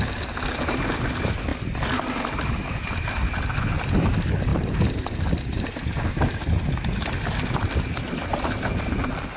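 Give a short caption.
Scott Ransom enduro mountain bike riding down a rocky dirt trail: wind rumble on the camera mic, tyres running over rock and dirt, and the bike rattling with many sharp knocks.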